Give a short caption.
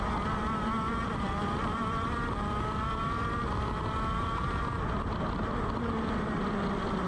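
KZ shifter kart's 125cc two-stroke engine at racing speed on board.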